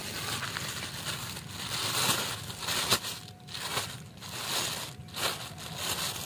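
Thin plastic carrier bag crinkling and rustling as it is untied and pulled open by hand, in several swells with one sharp crackle about two and a half seconds in.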